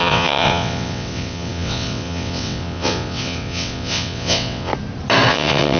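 Steel spoon scraping and knocking against a large steel plate while stirring a crumbly ladoo mixture, with a short clatter at the start and a run of about four louder strokes near the end.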